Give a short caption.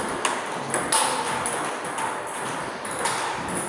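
Scattered, irregular clicks of table tennis balls striking bats and tables in a large hall.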